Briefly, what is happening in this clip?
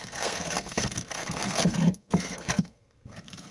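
Plastic shrink wrap crinkling and tearing as a utility knife cuts it and it is pulled off a cardboard trading-card hobby box, with rustling and short knocks from the cardboard as the box is opened and the stack of card packs is slid out.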